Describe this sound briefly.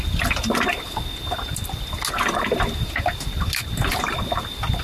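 Small waves lapping and slapping against a fishing boat's hull, in irregular light splashes and clicks over a low rumble. A faint, steady, high-pitched whine runs underneath.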